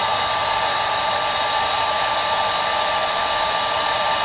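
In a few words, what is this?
hair dryer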